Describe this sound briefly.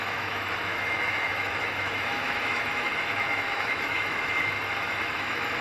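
Steady cab interior noise of a Holmer Terra Variant 600 self-propelled slurry applicator on the move: an even, hissy drone from its engine and drive with a low hum underneath. A few light clicks stand out.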